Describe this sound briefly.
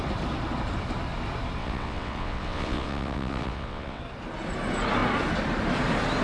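Diesel-engined Class 73 locomotive running and moving slowly along the track, its engine working steadily under the sound of wheels on rail.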